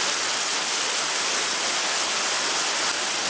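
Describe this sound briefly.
Heavy thunderstorm rain pouring down steadily, a dense, even hiss.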